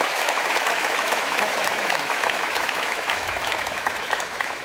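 Audience applauding: a dense round of clapping that thins to scattered claps near the end.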